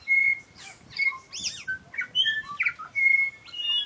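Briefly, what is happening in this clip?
Forest birds singing.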